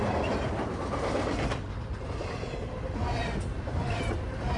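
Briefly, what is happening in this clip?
Canadian National double-stack container train's well cars rolling steadily past, a loud rumble with rhythmic clickety-clack of wheels over rail joints and short high squeaks repeating in time with it.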